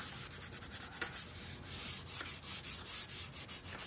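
Red Scotch-Brite abrasive pad scrubbed by hand over the steel foot of a Hay Budden anvil: a scratchy rubbing hiss in quick back-and-forth strokes, several a second. The pad is wearing dried gold paint off the high spots so that it stays only in the stamped serial number.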